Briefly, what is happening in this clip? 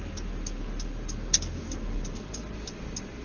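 Car driving on wet winter roads, heard from inside the cabin: steady road and engine noise with many small ticks and a few sharper knocks.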